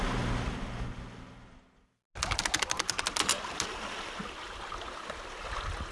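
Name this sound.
boat engine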